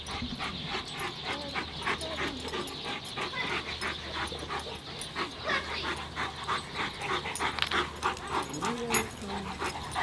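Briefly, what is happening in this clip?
Two Cane Corsos playing quietly, with quick panting breaths and no barking or growling.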